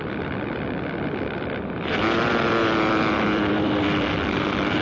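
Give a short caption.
Small high-revving engine running at a steady pitch.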